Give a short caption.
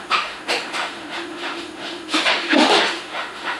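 A small terrier whimpering and yipping excitedly as it leaps after light reflections.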